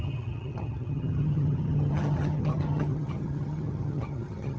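Canon PIXMA G2010 inkjet printer running a test print: a motor drone begins about a second in, with a run of clicks and knocks from the paper feed and print-head carriage in the middle.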